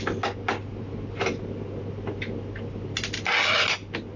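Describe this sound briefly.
Small metal clicks and taps at irregular intervals as the screws of a laptop motherboard's heat sink are undone and the heat sink and screws are handled.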